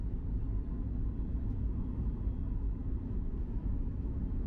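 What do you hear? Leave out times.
Cabin noise of a Boeing 737 MAX 8 landing, heard from the front row: a steady low rumble from the CFM LEAP-1B engines, airflow and the wheels on the runway through touchdown and the rollout.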